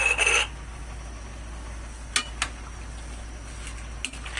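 Metal spoon scraping and clinking against a steel pan as salt goes into the dish: a short scrape with a ringing note at the start, then a few separate light clinks.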